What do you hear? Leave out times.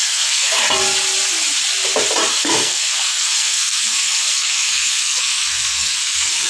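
Indian mackerel (bangda) frying in oil in a grill pan, a steady sizzle throughout.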